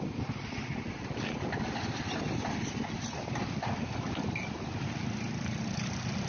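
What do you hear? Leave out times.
A low, steady engine rumble that grows gradually louder, with scattered light clicks over it.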